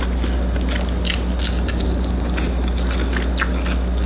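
A person chewing a mouthful of fried vegan chicken, with scattered short, soft clicks and smacks from the mouth and food. A steady low hum runs underneath.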